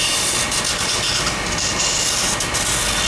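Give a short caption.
Hand rubbing and scratching on a brown paper pattern wrapped around a cylinder as it is marked out, a run of quick scratchy strokes with short pauses between them.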